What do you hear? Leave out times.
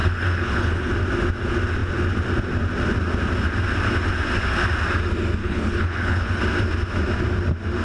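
Steady, loud engine drone and wind rush from a vehicle under way, holding an even level throughout.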